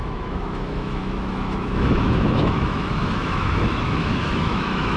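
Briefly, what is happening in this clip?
City street traffic: motor vehicles passing with engine and tyre noise.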